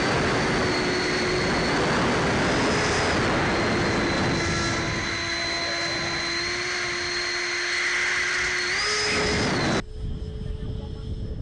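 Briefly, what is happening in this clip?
Electric ducted fan of an RC jet (70 mm, 12-blade, brushless motor) whining steadily in flight, heard up close with heavy wind rush on the microphone.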